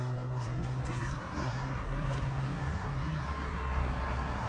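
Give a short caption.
A heavy truck engine idling steadily with a low hum, with road traffic in the background and a few sharp clicks and knocks.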